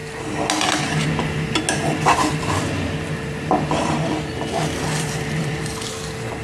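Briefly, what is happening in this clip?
Spatula scraping and knocking against a nonstick frying pan as eggs are stirred, in irregular clicks and scrapes over a steady hum.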